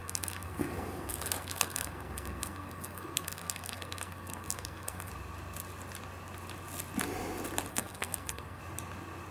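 Thin plastic bag film crinkling and crackling faintly as it is handled and stretched over a stick, in short irregular rustles that stop about nine or nine seconds in.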